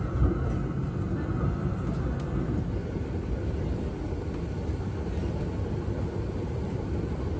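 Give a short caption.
Z3-class tram in motion, heard from inside at the door: a steady rumble of wheels on rail and running gear.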